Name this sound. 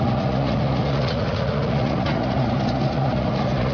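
tractor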